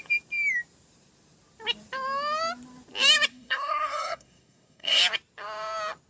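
Indian ringneck parakeet calling loudly, about six calls in a row, the first a short falling whistle and several later ones drawn out for about a second with a wavering pitch. A brief wing flap comes just before the first call.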